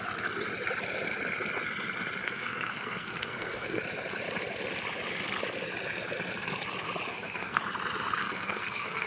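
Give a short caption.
Pumped river water gushing from an irrigation pipe spout into a paddy-field channel, a steady splashing rush.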